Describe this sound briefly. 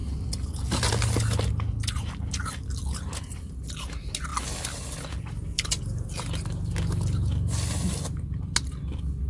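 Close-miked chewing and crunching of shaved ice: many sharp crunches, over a low rumble that swells a few times.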